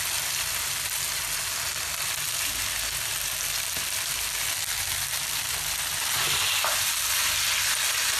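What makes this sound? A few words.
frying pan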